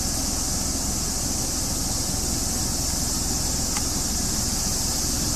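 A steady, high-pitched insect chorus, with a steady low hum underneath.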